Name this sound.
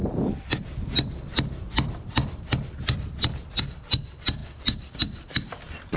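hammer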